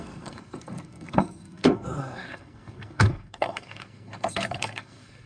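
Keys rattling in a pickup truck's door lock, then the door unlatching and swinging open and someone climbing into the cab: a string of sharp knocks and clunks, the loudest about three seconds in. The engine is not running.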